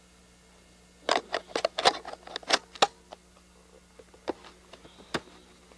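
Camcorder being handled: a quick run of sharp clicks and knocks from fingers and the camera body, starting about a second in, then a few scattered clicks.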